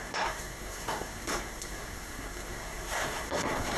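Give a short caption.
Irregular sharp clicks and short scuffs in clusters, from an Italian greyhound moving about on a hard floor during nose-touch target training.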